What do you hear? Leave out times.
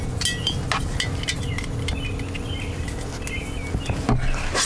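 Scattered light clicks and clinks of small parts being handled, with a few short bird chirps and a steady low hum.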